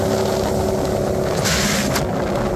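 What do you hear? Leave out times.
Hyosung GV650 V-twin engine running through a new exhaust while being ridden.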